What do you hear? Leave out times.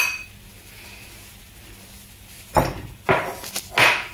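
A stainless steel mesh sieve being shaken and tapped while sifting flour, clinking against the glass jar and the ceramic plate.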